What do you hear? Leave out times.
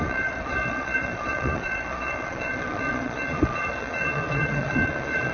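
Railroad crossing warning bell ringing steadily over the diesel engine of a hi-rail truck running on the tracks.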